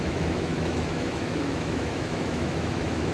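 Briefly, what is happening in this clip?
Steady, even hiss with a faint low hum, the kind made by an electric pedestal fan running in a large, quiet room.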